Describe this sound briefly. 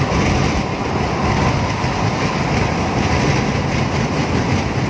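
Steady road noise inside a car cruising on an expressway, with tyre and engine noise running evenly throughout.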